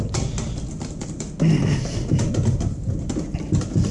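Wire whisk beating thick pancake batter in a stainless steel bowl: quick, uneven clicking and scraping strokes of the wires against the metal, with a louder knock about one and a half seconds in.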